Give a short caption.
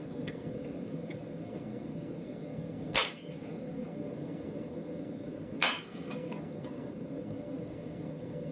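Hammer blows on a hand-held chisel cutting beard detail into a forged steel animal head held in a vise.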